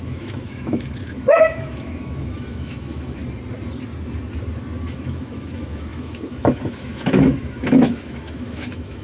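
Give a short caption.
A cat guarding a piece of meat, growling low and steadily.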